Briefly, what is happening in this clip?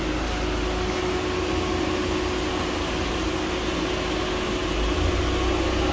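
Steady mechanical hum of workshop machinery, with a constant droning tone over a noisy background.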